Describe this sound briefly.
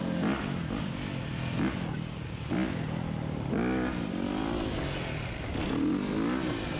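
Dirt bike engine running while riding, its pitch rising and falling over and over as the throttle is opened and closed.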